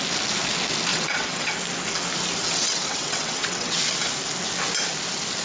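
Butter sizzling in a sauté pan as a pompano fillet is basted with a spoon of browning butter, with a few short clinks of the spoon against the pan.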